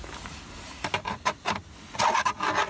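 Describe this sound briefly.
Screwdriver prying at the plastic upper steering-column cover of a 2007 Dodge Ram 1500, with irregular sharp plastic clicks, creaks and scrapes as the cover is worked loose.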